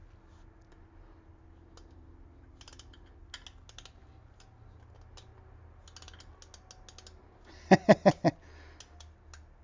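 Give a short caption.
Light, scattered clicks and knocks of a screwdriver working screws into a metal bench frame, with a faint low hum underneath.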